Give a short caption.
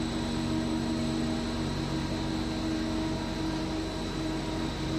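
LDPE film washing line running: a steady, loud machine hum of motors with a few held tones, over the broad noise of water churning in the washing tank.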